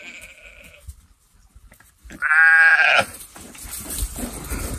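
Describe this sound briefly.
Lambs bleating.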